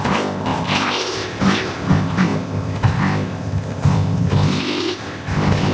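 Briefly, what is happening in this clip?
Rock bouncer buggy's engine revving hard, its pitch rising and falling again and again as it fights up a steep dirt hill.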